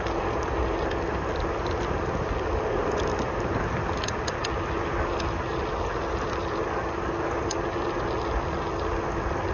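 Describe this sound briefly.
Steady rolling noise of riding along a paved trail: tyres on asphalt and air rushing past.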